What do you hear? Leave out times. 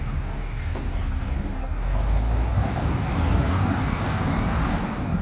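Cummins 855 Big Cam six-cylinder diesel of a 1983 Crown tandem bus running as the bus drives, heard from inside the cab with a heavy low rumble.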